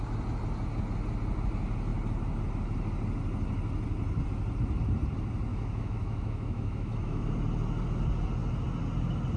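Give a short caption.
Diesel engines of Class 43 HST power cars pulling a train out of a station.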